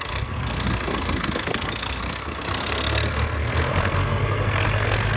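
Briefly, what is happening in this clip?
Diesel engines of a JCB 3DX backhoe loader and a Mahindra 475 DI tractor running steadily, with a few sharp knocks and clatters from the bucket and falling soil during loading.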